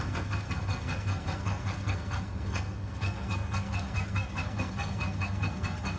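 A machine running steadily with a low hum and a fast, even pulse.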